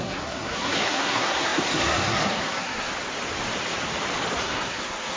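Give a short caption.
Small waves washing up onto a sandy beach, with wind on the microphone.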